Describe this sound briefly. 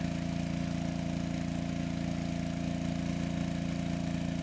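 Engine of a large water pump running steadily at constant speed, broken by three very short gaps.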